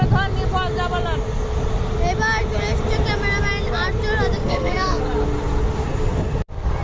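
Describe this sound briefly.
Passengers' voices talking over the steady low rumble of a moving train carriage.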